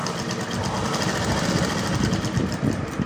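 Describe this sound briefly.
A sewing machine stitching steadily along a folded fabric edge.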